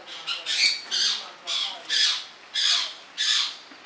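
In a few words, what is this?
bird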